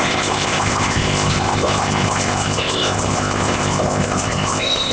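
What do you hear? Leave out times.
Steady street traffic and engine noise, with the swishing of a wooden churning stick whisking yogurt in a steel pot.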